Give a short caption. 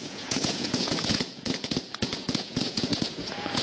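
Small-arms gunfire in a firefight.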